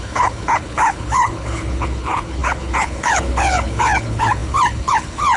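French bulldog puppy whimpering in a run of short, high squeaks, about three a second, some sliding down and some up in pitch.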